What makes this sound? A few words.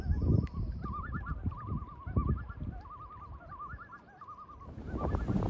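bird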